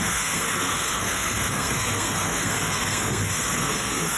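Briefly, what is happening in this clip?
Steam cleaner hissing steadily as its brush head is scrubbed back and forth over marble floor tile.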